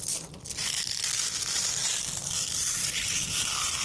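Brittle charcoal of a carbonized Twinkie crumbling as it is crushed and rubbed between the fingers: a continuous fine crackling.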